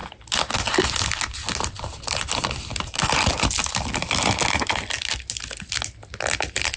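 Clear plastic adhesive gift bag crinkling and rustling in the hands as a card with a keyring is slid into it and its flap is handled, in irregular crackles that are busiest around the middle.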